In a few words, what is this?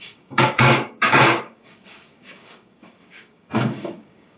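cloth wiping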